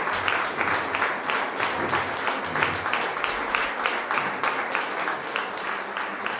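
Audience applauding with dense clapping, slowly fading in the second half.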